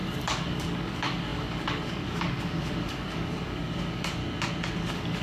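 About nine sharp, irregular clicks and taps from a screwdriver and small parts being handled inside an opened iMac 21.5-inch (Late 2013), the loudest about half a second in, over a steady low hum.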